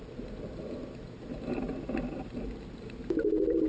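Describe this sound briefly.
Underwater sound picked up by a submerged camera.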